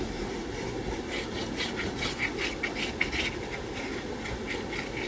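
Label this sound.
glue bottle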